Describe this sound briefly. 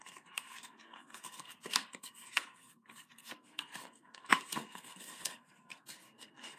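Paper and card handled close up: crackling and rustling as a small cardstock envelope's flap is opened and a folded care-info booklet is slid out.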